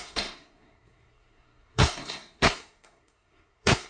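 E&C Glock 19X gas blowback airsoft pistol firing on green gas: six sharp cracks in three quick pairs, about two seconds apart.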